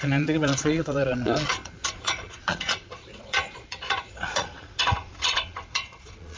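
Spanner working the exhaust-pipe flange nuts at the cylinder of a two-stroke three-wheeler engine: a run of sharp metal clicks, about three a second, as the nuts are tightened down.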